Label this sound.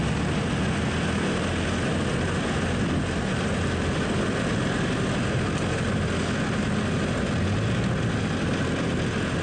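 combine harvester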